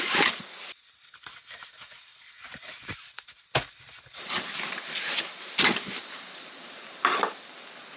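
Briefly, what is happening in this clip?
Fabric seat of a lightweight folding camp chair rustling as it is pulled and fitted over the chair's pole frame, in two spells with a lull between. Several sharp clacks come from the frame as the seat is hooked onto it.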